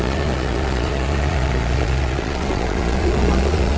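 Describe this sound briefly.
A farm tractor's diesel engine runs under load, its pitch stepping up and down several times as the engine speed changes.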